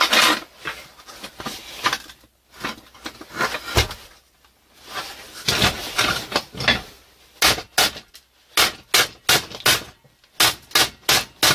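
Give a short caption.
A fuse box being taken apart by hand: plastic circuit breakers and metal parts prised and knocked off its steel backplate with a screwdriver.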